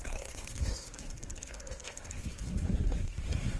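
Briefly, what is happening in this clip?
Mountain bike rolling over a loose, stony dirt trail.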